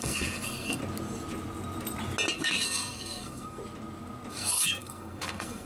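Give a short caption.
Metal parts being handled in a Triumph T140 cylinder barrel: light clinks and taps of a piston ring against the bore and barrel.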